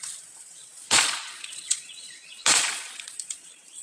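Polypropylene Cold Steel Walkabout walking cane's head whacking a tree trunk twice, about a second and a half apart, each a sharp hit that dies away quickly.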